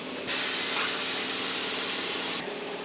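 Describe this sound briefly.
Knocks and clanks as a dual truck wheel is handled.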